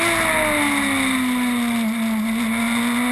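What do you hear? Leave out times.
Onboard sound of a Formula 1000 race car's high-revving 1000 cc motorcycle engine at speed. Its pitch falls under braking into corners and rises again on the throttle.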